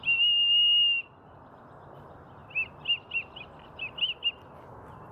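Small plastic toy whistle blown in one long, steady, shrill note. After a pause of about a second and a half, it gives a quick run of about eight short chirping toots that dip in pitch, like a bird call.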